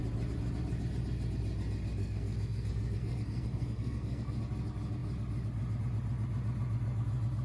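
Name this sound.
truck engine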